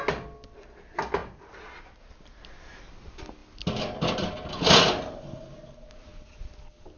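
Metal oven rack clattering and sliding as a glass baking dish is set on it, a few knocks early on building to a louder metallic clank about four and a half seconds in that rings on briefly.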